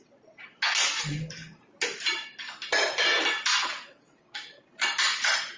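A run of short metallic clinks and scrapes from the chrome-capped steel legs of a dining table as they are handled and fitted.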